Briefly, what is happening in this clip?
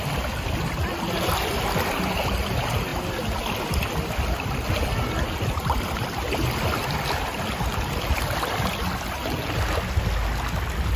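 Gentle lake water lapping in small waves: a steady, even wash with a low rumble beneath it.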